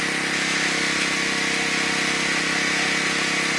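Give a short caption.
A small engine running steadily at an even drone.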